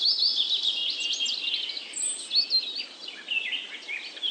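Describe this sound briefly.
Birds singing.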